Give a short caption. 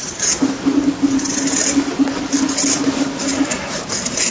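Scissors snipping through two layers of padded fabric together, a series of short, faint cuts while trimming a rounded corner.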